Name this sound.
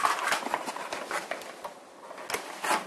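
camera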